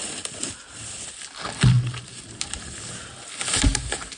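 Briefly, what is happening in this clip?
Footsteps and rustling in grass.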